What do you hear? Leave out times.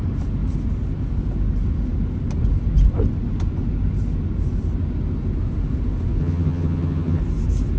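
Car driving, heard from inside the cabin: a steady low rumble of engine and tyres on the road, with a few faint ticks.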